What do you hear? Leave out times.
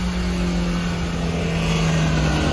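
A runaway diesel engine running flat out at a steady high pitch.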